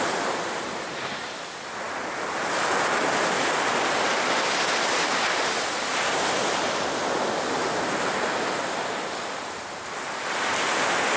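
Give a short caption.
Ocean waves breaking on a beach.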